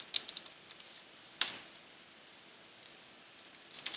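Computer keyboard typing, soft and sparse: a quick run of keystrokes in the first second, one sharper key press about one and a half seconds in, then a short run of keystrokes near the end.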